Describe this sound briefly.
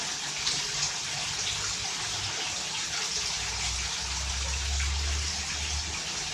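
Steady hiss like running water.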